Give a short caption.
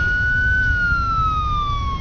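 A siren wailing.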